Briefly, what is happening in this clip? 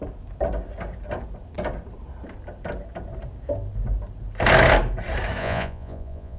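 Clicks, clinks and knocks of hand tools being worked on a tractor engine, coming irregularly.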